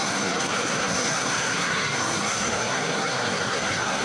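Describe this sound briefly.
Glass jar washing line running: a steady mechanical noise from the jar conveyors and the tunnel washer, with faint high tones that come and go.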